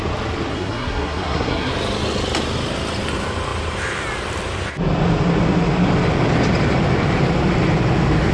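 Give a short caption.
Vehicle engines running at a hairpin bend.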